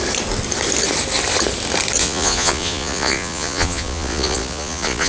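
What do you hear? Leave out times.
Close-miked chewing of a mouthful of lettuce-filled roll: wet smacking and light crunching mouth sounds with many small clicks.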